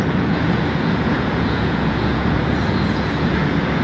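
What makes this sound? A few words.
city traffic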